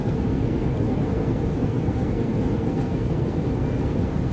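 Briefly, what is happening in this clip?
Steady airliner cabin noise inside an Airbus A340-600 during its descent: the even drone of its Rolls-Royce Trent 500 engines and the rush of air past the fuselage, with a faint steady hum.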